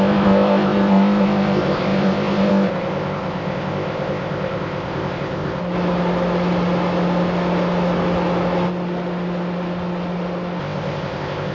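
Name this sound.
ferry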